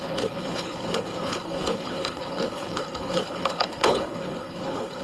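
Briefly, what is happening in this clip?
Road bicycle being ridden uphill, heard through its bike-mounted camera.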